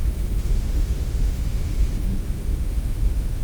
Opatje selo - Lokvica, 5291 Miren, Slovenia - Elk rut
Elk rutting. Lom Uši Pro, AB stereo array 50cm apart.